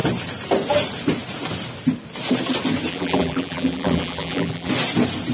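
Doe rabbit rustling and crackling through dry straw bedding in irregular short bursts as she gathers and arranges material for her nest before giving birth.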